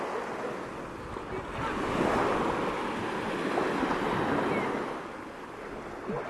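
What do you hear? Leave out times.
Small waves breaking and washing up onto a sandy beach.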